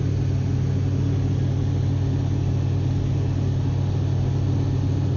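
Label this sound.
combine harvester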